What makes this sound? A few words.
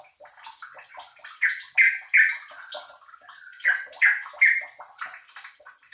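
bulbul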